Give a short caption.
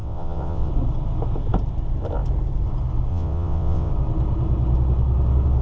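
DAF lorry driving, heard from inside its cab: a steady low engine and road rumble with scattered light clicks and knocks.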